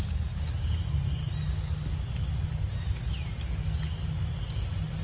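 Steady low wind rumble on the microphone, with faint short high chirps from a small bird repeating roughly once a second above it.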